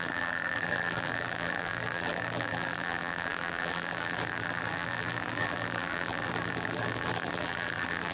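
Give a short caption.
A distant combine harvester working: a steady drone with a low hum and a high whine.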